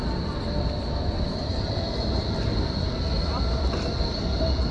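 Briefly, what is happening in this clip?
Electric street tram rolling past on its rails.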